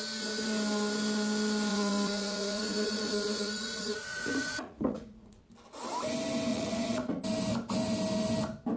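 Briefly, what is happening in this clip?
Cordless drill drilling through the badge fixings on a galvanised steel toolbox. It runs at a steady speed in two runs.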